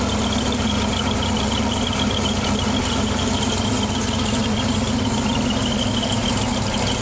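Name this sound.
car engine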